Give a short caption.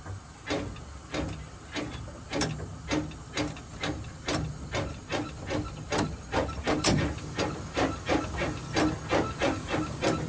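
Narrow-gauge steam locomotive pulling away, its exhaust beats starting slow and quickening steadily, with steam hissing, growing louder as it comes nearer.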